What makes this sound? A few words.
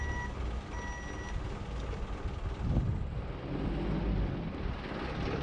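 reversing alarm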